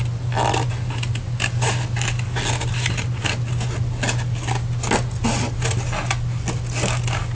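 Large pair of scissors cutting through paper and cardstock in a run of repeated, faint snips.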